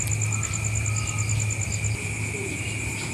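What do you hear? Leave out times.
Night crickets chirping.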